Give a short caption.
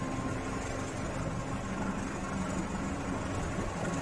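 Locomotive air horn sounding over the steady rumble and clatter of a moving passenger train, heard from a carriage window. There are three warning blasts.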